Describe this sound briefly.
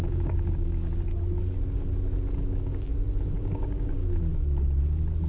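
Jeep driving on a snowy trail.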